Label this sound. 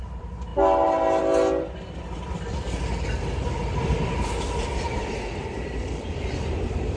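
train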